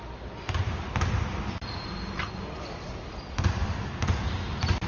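Basketball bouncing on a hardwood gym floor, dribbled: two bounces about a second in, then three more about 0.6 s apart near the end, echoing in the hall.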